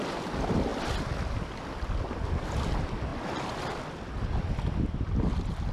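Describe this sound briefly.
Shallow ocean surf washing in small waves right at the microphone, in surges that rise and fall, with wind rumbling heavily on the microphone through most of it.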